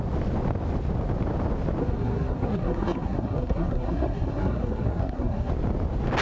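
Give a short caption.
Steady wind buffeting the microphone of a moving motorcycle at road speed.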